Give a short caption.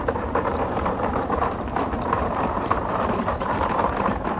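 Train rolling along the track: a steady rumble with a running clatter of clicks from the wheels over the rails.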